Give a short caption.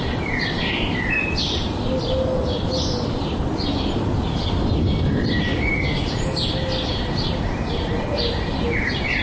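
Birds chirping.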